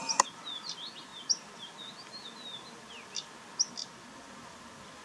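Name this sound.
birds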